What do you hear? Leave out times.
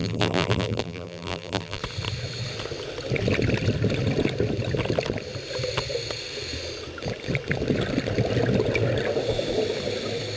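Scuba diver breathing through a regulator underwater.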